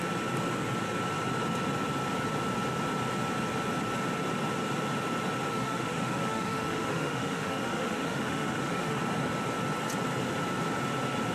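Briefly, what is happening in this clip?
Steady road and engine noise of a car driving, heard from inside the cabin, with a thin high-pitched whine held at one pitch.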